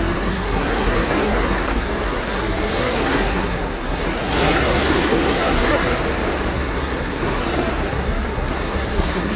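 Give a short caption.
Heavy rain drumming on a car's roof and windscreen.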